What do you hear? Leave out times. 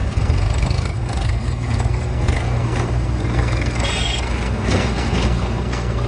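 Diesel engines running steadily.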